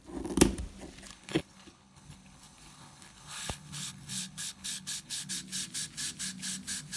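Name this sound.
abrasive pad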